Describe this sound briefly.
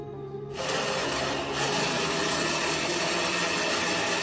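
3D-printed worm gearbox driven by a 775 DC motor, running while it winds a cord against a dumbbell load.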